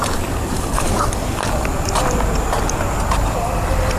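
Footsteps walking up to a motorcycle, with scattered sharp clicks and knocks over a low rumble; the engine is not running.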